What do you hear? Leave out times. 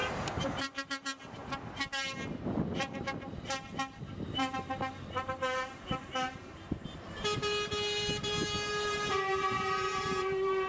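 Convoy of heavy trucks passing, sounding air horns in long, overlapping blasts of several pitches at once.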